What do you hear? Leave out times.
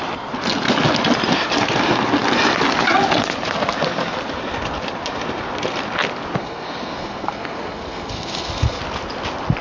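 Mountain bike riding down a loose, stony trail: tyres rolling over rocks, with scattered clicks and rattles of stones and bike parts.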